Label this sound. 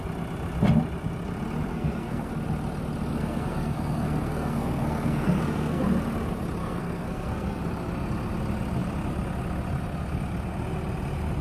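backhoe loader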